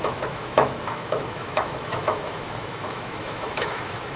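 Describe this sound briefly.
A screwdriver working the wire terminal screws on an electric water heater's heating element.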